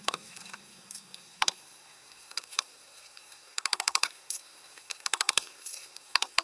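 Claw hammer tapping nails into the wooden boards of an Adirondack chair. Sharp single taps come first, then quick runs of several taps in the second half.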